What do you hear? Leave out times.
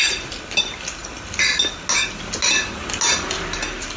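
Cutlery clinking against ceramic plates during a meal: about half a dozen separate sharp clinks.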